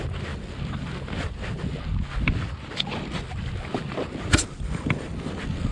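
Wind buffeting the microphone and water slapping against an inflatable boat's hull, with scattered small knocks and rubs from a crab-pot line hauled in hand over hand. One sharp knock about four and a half seconds in.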